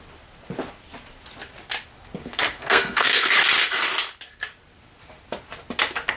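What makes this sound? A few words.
impact driver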